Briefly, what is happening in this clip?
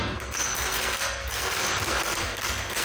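Handling noise: irregular rustling with a run of quick clicks and light knocks as household items are picked up and moved about.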